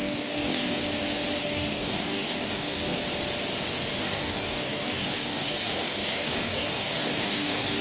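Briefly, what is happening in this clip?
Plastic film washing and recycling line running: a loud, steady rush of air and plastic flakes through the stainless drying pipes, over the hum of the line's motors and blowers. A few steady hum tones come and go.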